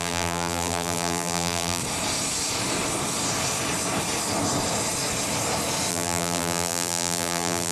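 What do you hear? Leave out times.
A twin-engine business jet's rear-mounted turbofans at takeoff power as it rolls and climbs away, giving a loud, steady jet noise.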